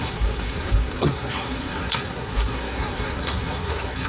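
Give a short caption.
Close-up mouth sounds of a person chewing a mouthful of rice and fried egg eaten by hand: soft wet smacks and clicks at irregular intervals.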